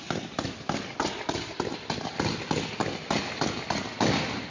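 Fireworks going off in a rapid, evenly spaced series of sharp bangs, about three a second, as comets are fired up from ground tubes. The series stops near the end.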